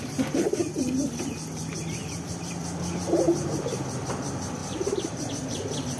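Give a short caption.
Racing pigeons cooing.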